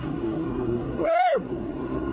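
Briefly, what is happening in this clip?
Chinese dirt bike engine running under throttle, its pitch slowly climbing.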